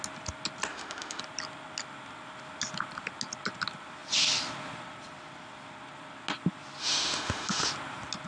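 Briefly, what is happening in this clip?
Computer keyboard keystrokes and mouse clicks, faint: scattered single clicks with short runs of typing, and two soft hisses in between.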